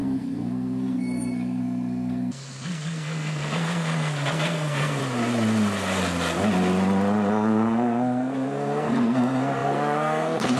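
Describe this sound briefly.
Ford Fiesta R5 rally car's turbocharged 1.6-litre four-cylinder engine at full effort through corners: the revs drop under braking and climb again as it accelerates away, in several passes that cut abruptly from one to the next.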